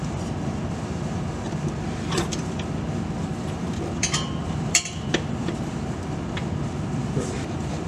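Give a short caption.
Steady background hum with a few light clicks and taps of a hand tool on the bolt of a driveshaft center support carrier.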